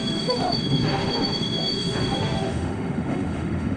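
City bus cabin noise while the bus moves slowly: a steady rumble with a high, steady two-tone whine that stops about two and a half seconds in.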